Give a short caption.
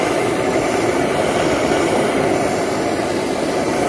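Handheld gas blowtorch flame rushing steadily as it scorches a wooden axe handle.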